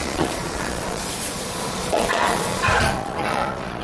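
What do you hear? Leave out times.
Plastic kitchenware being handled at the counter and sink: a plastic food tub and colander set down and moved, giving four sharp knocks.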